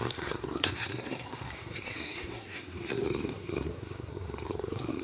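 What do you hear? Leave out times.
Orange tabby cat purring softly, a steady low rumble, as it rubs against a stroking hand and asks for affection. A few light clicks of handling sound over it.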